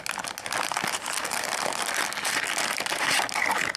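Clear plastic parts bags crinkling and rustling against a cardboard box as they are pulled out and handled: a dense, irregular run of crackles.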